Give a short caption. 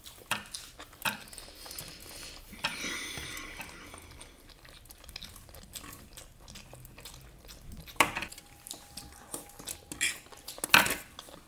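Cutlery clinking and scraping against plates as masala noodles are eaten, in irregular clinks and scrapes.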